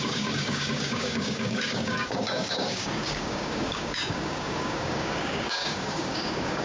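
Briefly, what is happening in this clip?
Stir-frying in a restaurant kitchen: a metal utensil clinking and scraping against a pan over sizzling food.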